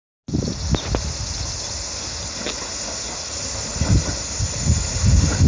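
Outdoor ambience: a steady high-pitched hiss, with two sharp clicks about a second in and uneven low rumbling that grows louder toward the end.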